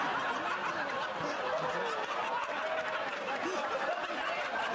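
Studio audience laughing continuously, many voices chuckling and laughing over one another.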